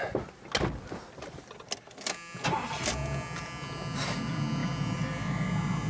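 A 1977 Lincoln Continental's V8 starting easily and settling into a steady idle about two and a half seconds in, after a few knocks and clicks as the driver gets settled in the seat.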